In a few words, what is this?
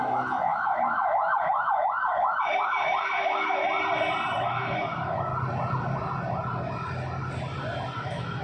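siren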